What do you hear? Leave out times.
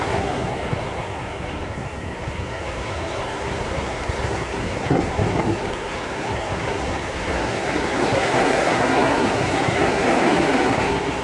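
Small sea waves washing onto the shore.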